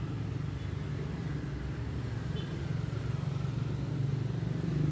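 A motor vehicle engine running close by, steady and low-pitched, getting a little louder near the end.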